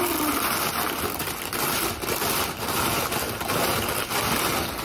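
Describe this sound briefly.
Clear plastic clothing bag crinkling and rustling as it is opened and handled, in a run of irregular crinkles.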